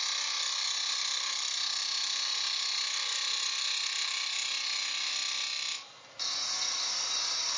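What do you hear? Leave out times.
Wood being turned on a lathe: a gouge cutting shavings from a spinning spindle blank, a steady loud hiss.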